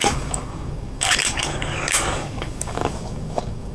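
Sharp, irregular clicks and taps from a screwdriver and a steel screw being handled against a 3D-printed plastic caster adapter. There is one click about a quarter second in, a quick cluster a little over a second in, and another click just after two seconds.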